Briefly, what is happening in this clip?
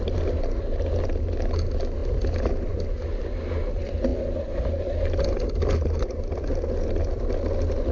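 Hardtail mountain bike rolling over a dry gravel and sand trail, heard through a handlebar-mounted camera: a loud, steady rumble of the tyres and frame, with many small clicks and rattles as the bike bounces over stones.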